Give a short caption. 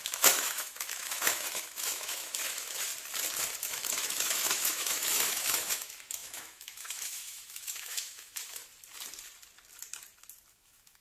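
Clear plastic packaging around a bundle of small bags of resin diamond-painting drills crinkling as it is handled and unwrapped.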